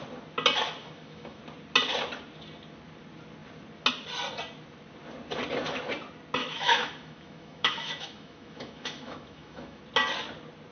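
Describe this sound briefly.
A metal ladle and spatula scrape and clank against a wok as noodles are stir-fried.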